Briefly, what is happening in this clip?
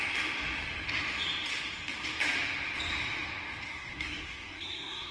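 Squash being played on a wooden-floored court: sharp hits of the ball on racket and walls, and many short high squeaks of court shoes on the floorboards, scattered irregularly.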